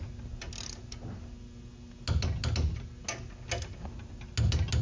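Torque wrench ratcheting in short strokes as a connecting rod's cap bolts are tightened to 45 foot-pounds, with louder metallic clacks about two seconds in and again near the end.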